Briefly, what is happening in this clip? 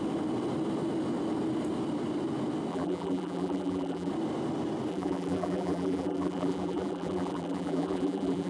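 Steady drone of an aircraft in flight heard inside the cabin: even engine and airflow noise with a low hum, holding level.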